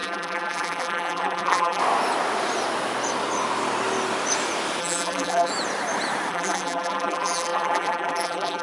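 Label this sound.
traffic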